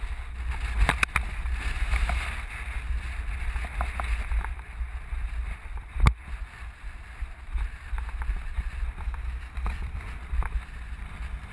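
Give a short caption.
Wind noise on the microphone over the low rumble of a vehicle rolling along a rough dirt road, with a few sharp knocks from bumps.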